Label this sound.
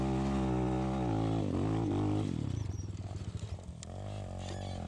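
motorcycle engine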